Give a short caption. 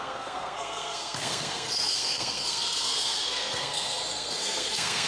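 Volleyball rally in a sports hall: echoing court noise of ball contacts and players' movement, with voices calling out and short high squeals here and there.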